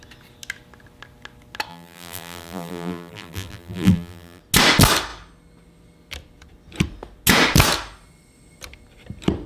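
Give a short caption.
Porter-Cable 18-gauge pneumatic brad nailer: small quick clicks as its depth adjustment is turned.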